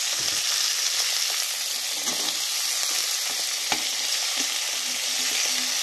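Sticks of beetroot, carrot and potato sizzling steadily as they go into hot oil in a metal kadai, with a few sharp metal clicks as they are scraped in from a bowl with a spatula.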